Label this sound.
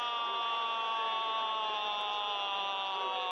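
commentator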